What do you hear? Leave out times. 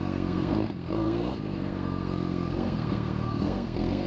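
Small pit-bike-style dirt bike engine revving up and down over and over as it is ridden.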